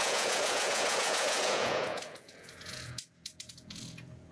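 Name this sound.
rifle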